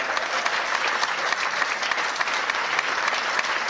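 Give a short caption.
Audience applauding: many hands clapping in a dense, steady stream of claps.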